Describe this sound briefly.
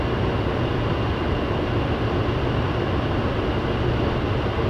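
Steady road and engine noise heard inside a car's cabin while driving on a snow-covered road, a constant low rumble, with the heater blower running on high for defrost and a faint steady high whine.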